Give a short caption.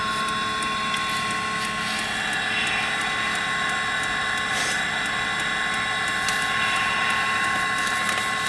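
Steady droning hum with several held tones, heard from inside a slow-moving car.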